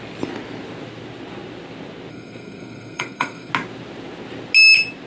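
Three quick clicks from the power button of a Hubsan Zino Mini Pro drone remote controller, then one short high-pitched beep from the controller as it is switched off to be restarted after its firmware update.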